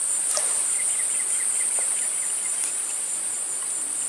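Steady, high-pitched drone of insects calling, unbroken throughout, with a faint click about half a second in.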